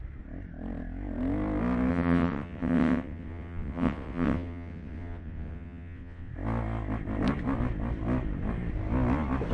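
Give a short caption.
Motocross bike engine heard on board, revving up and dropping back again and again under the rider's throttle.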